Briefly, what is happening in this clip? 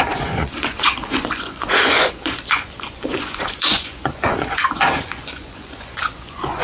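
Close-miked chewing and biting while eating pork sinigang with rice: soft, irregular mouth sounds with occasional crunches, beginning with a sip of broth from a wooden spoon.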